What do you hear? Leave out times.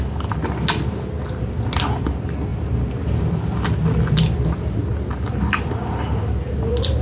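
Close-up mouth sounds of a person chewing spaghetti, with about ten sharp wet smacks and clicks at irregular intervals over a low steady hum.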